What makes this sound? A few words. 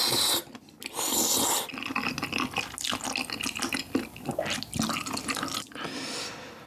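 noodle slurping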